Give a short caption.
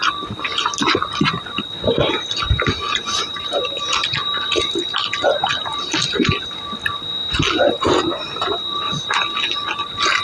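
Close-miked eating: chewing with wet lip smacks, and fingers mixing rice and thick dal on plastic plates, in short irregular clicks and squelches. A faint steady high whine runs under it.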